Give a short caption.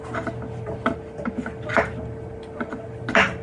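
Chef's knife chopping russet potatoes on a wooden cutting board: sharp knocks of the blade on the board, irregular and spaced out.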